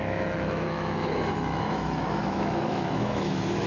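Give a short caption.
Twin-turbocharged Ford 302 V8 jet boat running hard at speed, with a high whine that rises, holds and slowly falls.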